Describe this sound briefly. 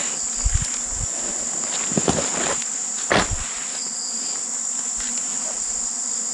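A steady high-pitched drone of crickets, with scattered knocks and rustles from handling the phone and gear.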